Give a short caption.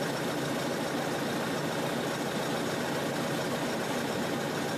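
Steady low engine rumble of idling vehicles.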